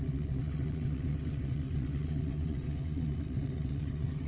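Classic muscle car exhaust of an early-1970s Chevrolet Chevelle running alongside, a loud, steady, choppy deep rumble with no revving.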